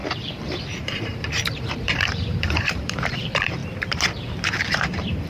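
Crunching and chewing of crab while eating, with irregular sharp cracks as the shell is bitten.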